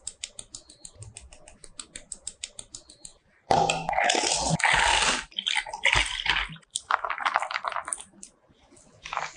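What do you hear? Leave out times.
Soft crackling of whipped cream squeezed from a piping bag.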